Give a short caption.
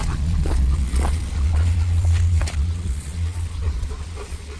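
Long-coated German Shepherd sniffing along the ground and a hedge in quick, short sniffs.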